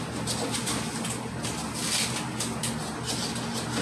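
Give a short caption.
Irregular light taps and clicks of cloning collars being pressed into the holes of a plastic cloner lid, over a steady low hum.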